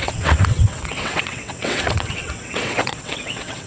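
Footsteps and rustling through low weeds and dry leaves on a slope: irregular soft steps with small crackles and knocks.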